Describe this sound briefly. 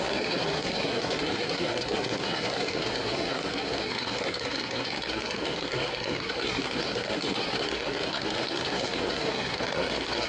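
Steady rush of wind over the microphone of a camera on a moving motorcycle.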